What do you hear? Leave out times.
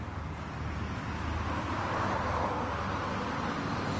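Road traffic noise with a vehicle engine's low hum.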